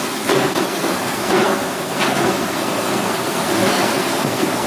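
Sharp cracks and clicks of a live lobster's shell and legs being broken apart by hand over a steady rushing noise. The two loudest cracks come about half a second and one and a half seconds in.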